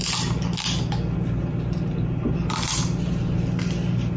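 Crab legs being eaten by hand: three short, sharp crackles of shell and mouth sounds, about a third of a second in, near one second and near three seconds.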